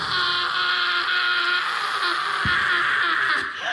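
Live rock concert sound without the full band: sustained, wavering high tones ring over the hall. One dull thump comes a little past halfway, and a falling glide near the end.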